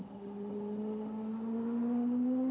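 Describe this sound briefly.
A racing superbike's engine pulling hard at high revs.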